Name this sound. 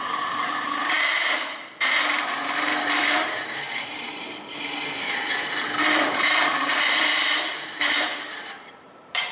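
wood lathe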